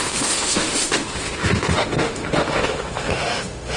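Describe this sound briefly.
Goldendoodle puppy scrabbling and playing on a blanket over a plastic mat: irregular rustling, crinkling and scratching.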